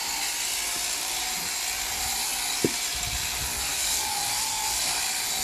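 Electric sheep-shearing handpiece running steadily as it cuts through a ewe's fleece, with a sharp click about two and a half seconds in and a few low knocks near the end.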